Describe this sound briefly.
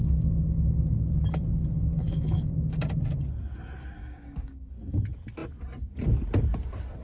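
Metal clasp of a purse strap clicking and jingling as it is handled, over the steady hum of a car engine idling.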